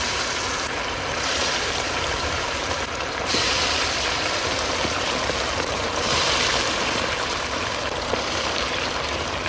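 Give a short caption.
Marinated chicken pieces frying in hot coconut oil, sizzling loudly.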